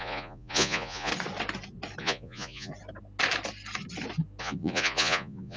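A picture book being handled close to a computer or phone microphone: irregular rustling and knocking in short, uneven bursts.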